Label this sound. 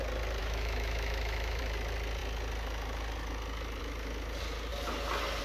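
car engine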